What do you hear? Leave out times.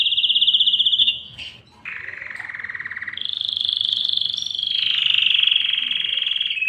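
Domestic canary singing.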